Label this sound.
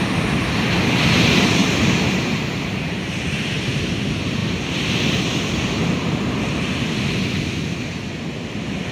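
ocean waves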